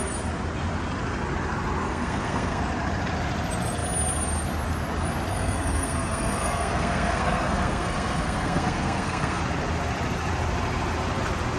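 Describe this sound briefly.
City street traffic.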